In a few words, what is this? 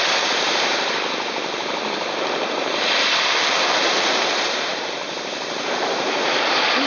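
sea waves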